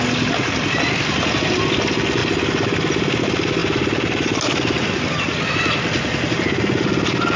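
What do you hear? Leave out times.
Engine running steadily in the background.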